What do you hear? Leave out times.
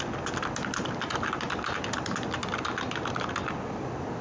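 Typing on a Dell computer keyboard.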